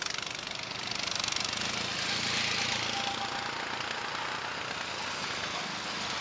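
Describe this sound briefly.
Small go-kart engines running, the sound swelling and fading several times as karts drive past.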